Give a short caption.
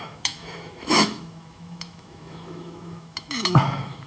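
Metal spoon clinking and scraping against a steel plate, mixed with close-miked chewing, lip smacks and loud breathing while eating.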